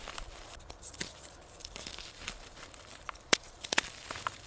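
Reformed gym chalk being crushed and crumbled by hand: soft, irregular crunching and crackling as the pressed chalk breaks apart. A sharp snap about three and a half seconds in is the loudest, followed by a quick cluster of snaps just after four seconds.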